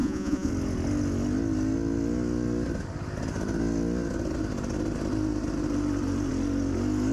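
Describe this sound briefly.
Dirt bike engine running under way, its pitch rising and falling as the throttle opens and closes.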